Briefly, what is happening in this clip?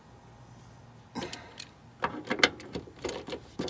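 Hand socket ratchet tightening the bolts of a rear sway bar mounting bracket, in several runs of rapid clicks with short pauses between.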